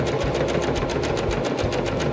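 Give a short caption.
Electric domestic sewing machine stitching a straight seam at a steady speed, a fast, even run of needle strokes.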